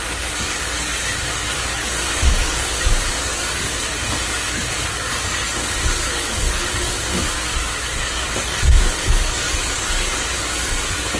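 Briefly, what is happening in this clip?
Kitchen tap running steadily into a sink while turnip greens are rinsed in a stockpot, with a few low thumps from the pot and greens being handled.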